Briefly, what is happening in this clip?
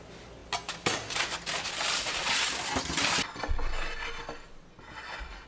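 Kitchenware being handled: a few clicks.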